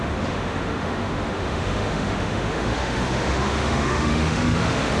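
Outdoor ambience of a steady low rumble of vehicle traffic, with a faint rising whine from a passing vehicle about halfway through.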